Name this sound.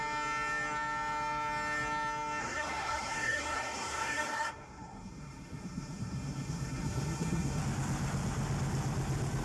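diesel locomotive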